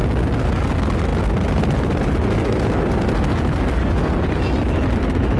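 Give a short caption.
Space Shuttle Columbia's solid rocket boosters and main engines during ascent: a loud, steady, dense rocket rumble.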